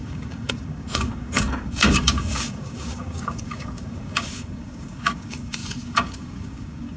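Socket wrench on the rear differential drain plug of a 1985 Toyota pickup being worked loose: scattered metallic clicks and clanks of the tool, the loudest and sharpest about two seconds in.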